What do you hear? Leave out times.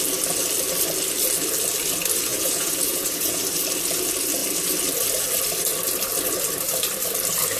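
Kitchen tap running steadily, its stream splashing onto a stainless steel sink's drain strainer.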